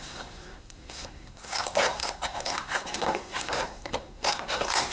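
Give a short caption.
Scissors cutting through corrugated box cardboard: an irregular series of snips and crunches, with the cardboard rustling and scraping as the sheet is moved and turned.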